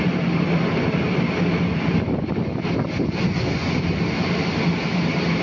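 Steady drone of a boat's engine with a constant low hum under a wash of wind and water noise.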